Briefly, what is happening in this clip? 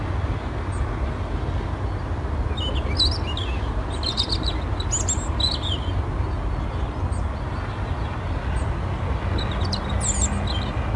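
Small birds chirping in short high bursts several times over a steady low outdoor rumble.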